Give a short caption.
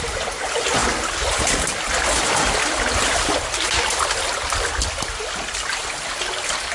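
Water splashing and dripping as handfuls of sticks and mud are pulled out of a culvert clogged by a beaver dam, with scattered knocks and scrapes of wood over a steady low rumble.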